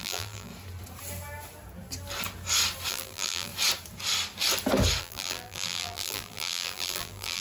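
Tulle curtain being pulled down from a ceiling curtain track: short rasping and rubbing strokes, about two a second, as the runners slide along the rail and the sheer fabric rustles. There is a heavier thump about four and a half seconds in.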